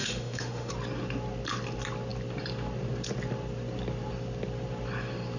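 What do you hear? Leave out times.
Soft chewing and mouth noises from eating a baked chicken wing, with about eight short crisp clicks and smacks scattered through, over a faint steady hum.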